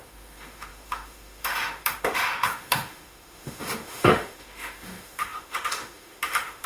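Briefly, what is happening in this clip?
Plywood jig parts and a hardwood strip being set down and slid on a workbench, with metal bolts and washers clinking. The sound is irregular knocks and clicks.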